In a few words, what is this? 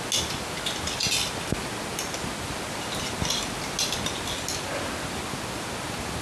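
cutlery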